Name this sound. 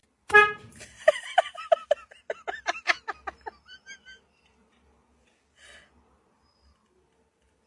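car horn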